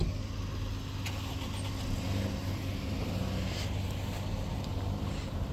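A motor engine running steadily with an even low hum.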